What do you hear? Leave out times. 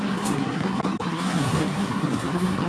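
Steady low hum of room background noise, with faint scattered clicks.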